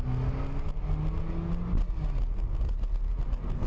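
Car engine accelerating, its note rising in pitch in steps until it falls away about one and a half seconds in, over a steady rumble of tyres with repeated knocks and bumps from a rough road surface.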